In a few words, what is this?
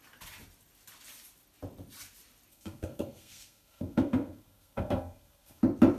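floor tile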